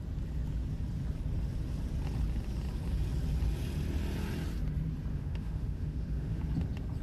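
A car driving slowly along a city street, heard from inside: a steady low engine and road rumble. A brighter hiss swells between about two and a half and four and a half seconds in.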